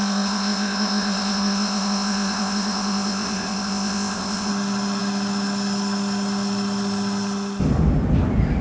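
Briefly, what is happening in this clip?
Metal lathe running with a steady hum while a large twist drill cuts a deep hole into a metal bar held in the chuck.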